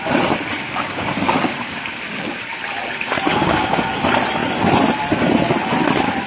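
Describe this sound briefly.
Live fish thrashing and splashing in shallow water inside a seine net crowded with fish.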